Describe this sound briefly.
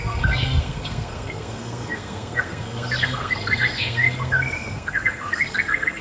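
Outdoor ambience of many short, high bird chirps over a low rumble.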